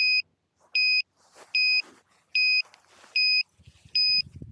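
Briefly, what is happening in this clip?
A downed FPV racing drone's lost-model beeper beeping steadily.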